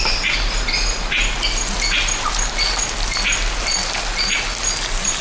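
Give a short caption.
Tropical rainforest ambience: insects buzzing steadily at a high pitch, with scattered bird chirps and calls.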